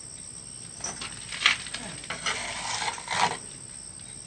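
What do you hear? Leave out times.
Metal trowel scraping and tapping on bricks and wet cement mortar.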